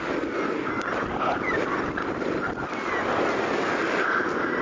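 Airflow rushing over the camera microphone of a hang glider in flight, a steady wind noise, with a few faint short high chirps over it.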